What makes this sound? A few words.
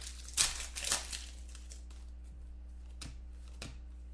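trading cards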